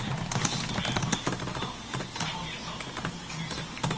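Typing on a computer keyboard: a quick, irregular run of soft key clicks.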